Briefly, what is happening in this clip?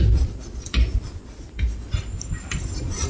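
Pen writing on paper: a string of short, irregular scratches and clicks.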